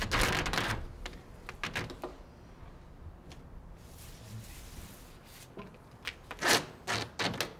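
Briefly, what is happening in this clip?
ZIP System flashing tape being pulled off its roll in several ripping stretches.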